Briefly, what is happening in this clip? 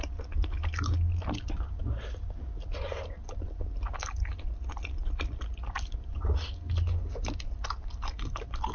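Close-miked eating of a soft filled bun: biting and chewing, with many wet mouth clicks and smacks in an irregular stream. A steady low hum runs underneath.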